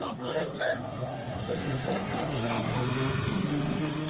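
An off-road 4x4's engine revving up, its pitch rising steadily and growing louder over the last couple of seconds as it accelerates.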